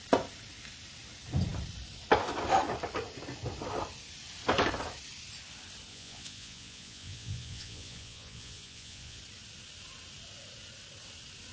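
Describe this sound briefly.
Ginger slices sizzling in hot ghee in a steel ladle, a faint steady hiss.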